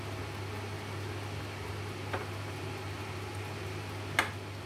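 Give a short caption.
Pot of chicken curry simmering on an electric cooktop over a steady low hum, with a few short clicks of bubbling sauce.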